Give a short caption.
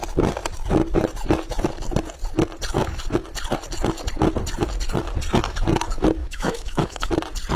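Crunching of a compacted lump of crushed ice being bitten and chewed, picked up close by a clip-on microphone.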